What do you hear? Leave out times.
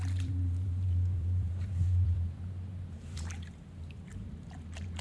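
Water splashing and sloshing at the bank as a small hooked fish is handled by hand in the shallows, in a few short bursts.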